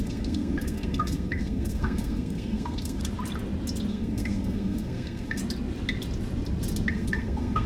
Muzej norosti, Museum des Wahnsinns, courtyard, Trate, Slovenia - rain, old iron drain
Zgornja Velka, Slovenia, 20 June 2015